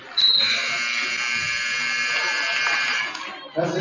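Gym scoreboard buzzer sounding as the game clock hits zero at the end of the second period, marking halftime: one steady buzz of about three seconds that starts about half a second in and cuts off.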